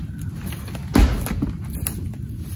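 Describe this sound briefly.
Axe blows splitting firewood rounds.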